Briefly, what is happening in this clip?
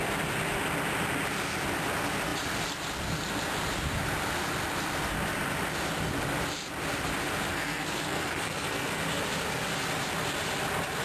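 A fire hose spraying water onto a burning pickup truck, with a steady hiss of water and steam. A running engine drones steadily underneath, and the sound briefly drops a few times.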